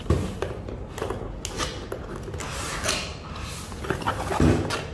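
A paperboard box being handled and its end flap pried open by hand: scraping and rubbing of cardboard with scattered light clicks and a few knocks, the loudest about four and a half seconds in.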